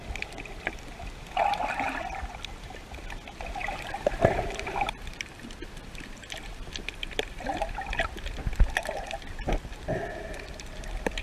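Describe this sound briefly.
Muffled underwater sound heard through a submerged camera: irregular water gurgling and sloshing with scattered small clicks.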